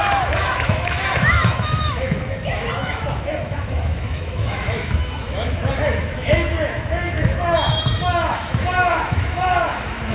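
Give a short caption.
A basketball being dribbled and bouncing on a hardwood gym floor during play, with repeated short knocks, under many voices of players and spectators talking and calling out.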